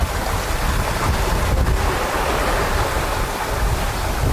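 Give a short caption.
Wind buffeting the microphone with a steady gusty rumble, over the wash of shallow surf around the lifeboat.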